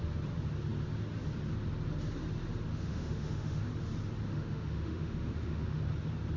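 Steady low drone of a paint spray booth's ventilation running, with a higher hiss of air rising for about two seconds near the middle.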